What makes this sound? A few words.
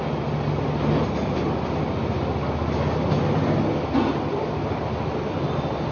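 machine hum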